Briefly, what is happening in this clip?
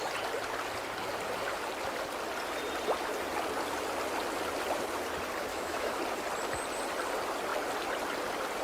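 A fast-flowing river running over rocks, a steady wash of rushing water. A few short, faint high chirps come through it now and then.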